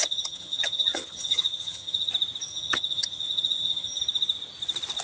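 A forest insect trilling in rapid pulses on one high note, with a few faint clicks and rustles of dry leaf litter being handled.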